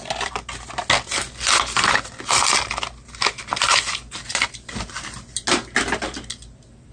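Crinkling and tearing of a Hot Wheels blister pack, its plastic bubble and cardboard card being handled and opened by hand. The crackles are irregular and stop about a second before the end.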